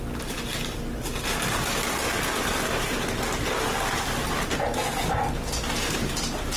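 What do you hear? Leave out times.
Wrapping paper and a plastic bag crinkling and rustling as a gift is unwrapped by hand, with many sharp little clicks.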